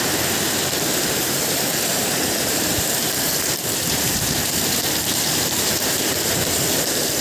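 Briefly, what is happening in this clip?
Heavy typhoon rain pouring steadily onto wet pavement, with strong wind, a constant even hiss with no letup.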